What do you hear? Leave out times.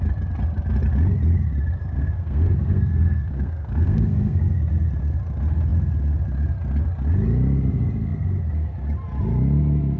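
BMW N54 twin-turbo inline-six engine running, with a steady whine over the engine note and a few brief revs.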